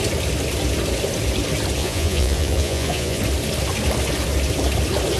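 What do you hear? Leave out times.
Shallow stream running steadily over rocks, a continuous rush of water with a low rumble underneath.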